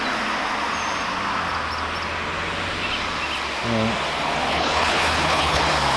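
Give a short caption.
Steady tyre and road noise from a moving car, with a low engine drone underneath and other cars passing by.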